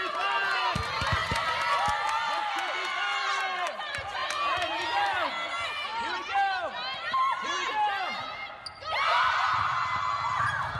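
Many rubber-soled sneakers squeaking on a hardwood gym floor as volleyball players shuffle and dig, with a few sharp thumps of the ball about a second in. A burst of voices comes in near the end.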